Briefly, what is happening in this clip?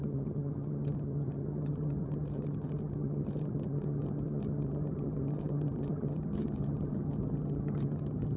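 Car cabin noise while driving: a steady low drone of engine and tyres on the road, with frequent light ticks and rattles.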